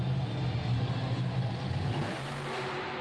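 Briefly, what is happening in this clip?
Monster truck engine running loud and revving.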